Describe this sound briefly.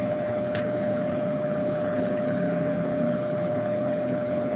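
Steady room hum: one constant mid-pitched tone over an even hiss, with a few faint clicks.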